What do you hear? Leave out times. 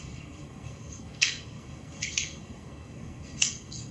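Sheets of paper being handled and turned as a contract's pages are signed: short crisp rustles and sharp clicks at irregular moments, over a steady low room hum.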